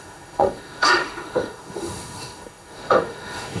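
Several light knocks and scrapes as a fog light pod and its wiring are worked up behind a Ford Bronco's front bumper, the housing bumping against the bumper; the loudest knock comes about a second in, two more close together near three seconds.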